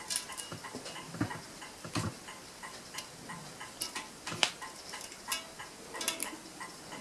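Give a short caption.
Small irregular metallic clicks and ticks from the carriage of an Addo Multo Model 3 mechanical calculator as detent-lever springs are hooked into place by hand, the steel levers and springs snapping against the frame.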